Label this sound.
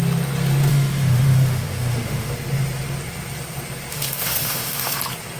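boiling water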